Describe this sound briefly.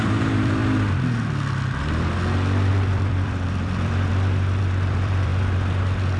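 ATV engine running under way, its pitch rising and falling with the throttle, over a steady hiss of wind and terrain.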